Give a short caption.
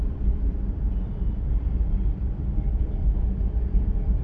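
1959 Chevrolet Bel Air's engine running while driving, heard from inside the car with a deep rumble throughout.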